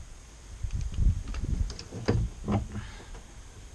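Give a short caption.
Rifle being handled and settled into firing position on a pickup's truck bed: two sharp clicks in quick succession.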